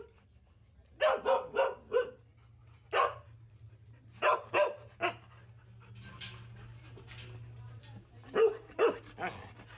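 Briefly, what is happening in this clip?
Huskies barking excitedly in quick runs of three to six short, high barks, with pauses between the runs: an excited greeting.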